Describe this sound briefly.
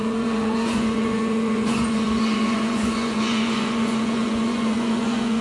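The 2003 Waterjet WF 1630 CNC water jet cutter's 45 kW high-pressure pump running with a steady hum.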